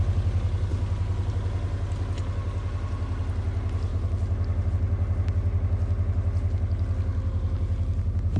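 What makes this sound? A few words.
car engine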